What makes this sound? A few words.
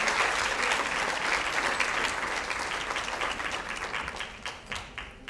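audience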